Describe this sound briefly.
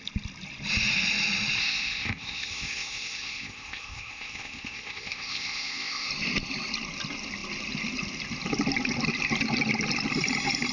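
Underwater sound through a camera housing: a steady watery hiss.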